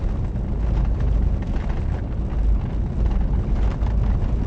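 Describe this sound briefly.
Car driving, heard from inside the cabin.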